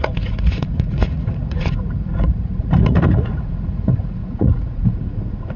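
Knocks and thumps on a small open boat as a man moves about in it. There are a few sharp clicks in the first two seconds, the heaviest thump comes about three seconds in and another near the end, all over a low steady rumble.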